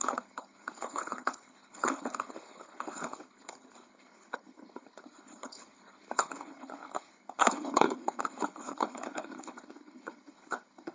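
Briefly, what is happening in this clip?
Cardigan Welsh Corgi puppy pawing and mouthing a plastic cat track-ball toy: irregular plastic clicks and knocks, with stretches of rustling.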